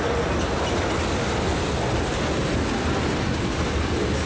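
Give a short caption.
Freight cars of a mixed freight train rolling past: a steady rumble of steel wheels on the rails.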